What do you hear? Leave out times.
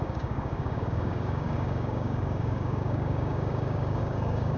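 Kymco Downtown 350i maxi-scooter's single-cylinder engine running while riding in city traffic.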